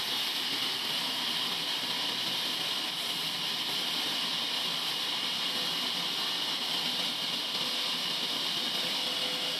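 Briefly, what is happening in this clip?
Band sawmill running steadily with no cut being made, a constant even hiss.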